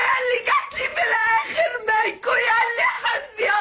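A woman crying and wailing in a high, strained voice, half-speaking through her sobs, broken by short catches of breath.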